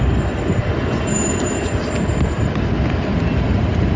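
Steady low rumble of a passenger train moving away down the line into the distance.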